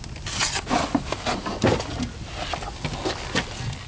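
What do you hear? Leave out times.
Small steel trowel working mortar: scattered scrapes, knocks and dabs as lumps of corner-bead mortar are scooped from a bucket and pressed onto the wall.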